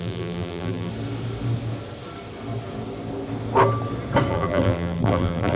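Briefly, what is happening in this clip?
Narrow-gauge steam locomotive and its wooden coach approaching and passing close by, growing steadily louder.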